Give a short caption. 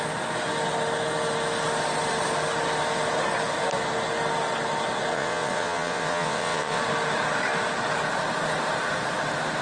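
John Deere 750K crawler dozer and 200D excavator at work, their diesel engines running steadily with a held whine over the engine noise.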